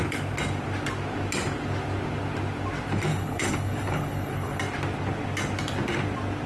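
Metal spoon clicking against a plate while scooping mashed food: about a dozen light, irregular clicks.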